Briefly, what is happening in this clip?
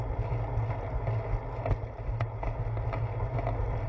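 Steady rumble of a bicycle rolling along a concrete sidewalk, picked up by an action camera mounted on the seat post: road vibration and wind noise, with small scattered knocks from bumps in the pavement.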